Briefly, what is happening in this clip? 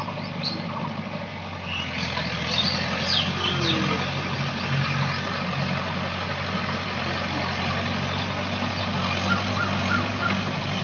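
Distant Mahindra tractor engine running steadily as it works a field with a cultivator, a low constant hum. Small birds chirp over it now and then.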